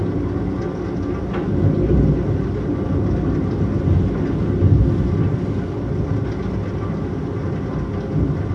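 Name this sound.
thunder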